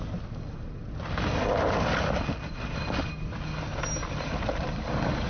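A vehicle's engine running as it pulls forward over rough ground, with a louder rough, scraping stretch about one to two and a half seconds in.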